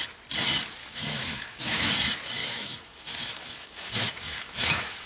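Silky Katanaboy 650 folding saw cutting a small tree stem: a run of back-and-forth saw strokes through the wood, with its noise rising and falling with each stroke.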